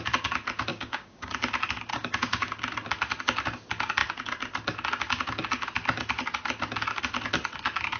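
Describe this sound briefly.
Keychron K2 mechanical keyboard being typed on fast and continuously: a dense stream of keystrokes broken by a few short pauses.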